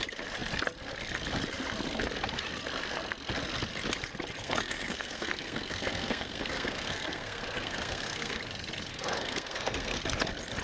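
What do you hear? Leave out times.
Mountain bike ridden over a rough dirt trail: tyres rolling over dirt and roots, with steady rattling and frequent knocks from the bike's frame and parts.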